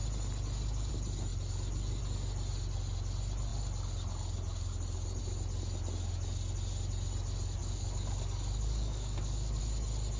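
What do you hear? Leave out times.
Off-road vehicle driving slowly along a snowy trail.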